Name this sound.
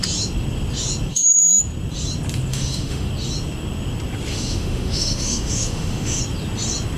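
songbird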